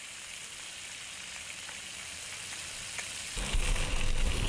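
Striped bass pieces frying in a pan on a propane camp stove, a steady sizzle. About three and a half seconds in, a loud low rumble on the microphone comes in over it.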